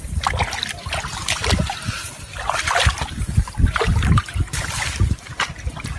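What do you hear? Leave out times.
Hands splashing and sloshing in shallow muddy water, irregular splashes while groping for fish by hand.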